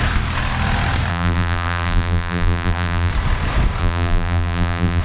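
Chainsaws running steadily in the background, a continuous engine drone, with low bumps and rumbles from the camera being carried and moved.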